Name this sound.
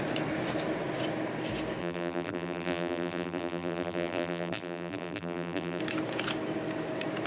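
phone handling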